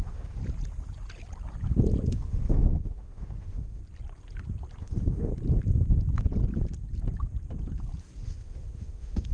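Wind buffeting the microphone in gusts, strongest about one and a half and five and a half seconds in, over water sounds from a kayak being paddled, with small drips and clicks.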